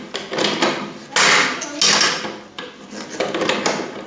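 A screw being tightened by hand into a wooden chair frame, turn after turn, giving a series of short knocks and scrapes with the loudest about one and a half and two seconds in. The screw is a washing-machine transit bolt biting into the wood to stop a loose chair joint from wobbling.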